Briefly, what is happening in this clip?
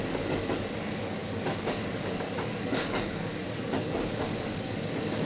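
KiHa 40 series diesel railcar under way, heard from inside: its diesel engine drones steadily. Sharp clacks of the wheels over rail joints come now and then.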